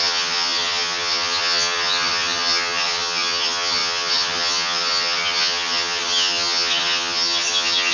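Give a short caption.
Steady high-pitched insect buzzing.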